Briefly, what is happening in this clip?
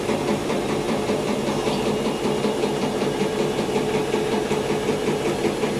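A steady mechanical hum with a hiss, unchanging throughout.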